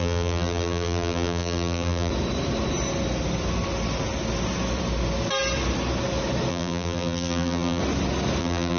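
Truck and car engines running as traffic works round a steep hairpin bend, with one short horn toot about five and a half seconds in.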